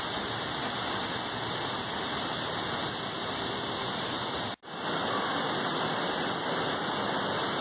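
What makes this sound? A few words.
waterfall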